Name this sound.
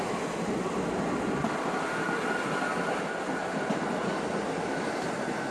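subway train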